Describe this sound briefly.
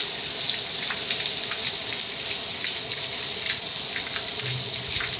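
Car wash water spray running in a steady hiss.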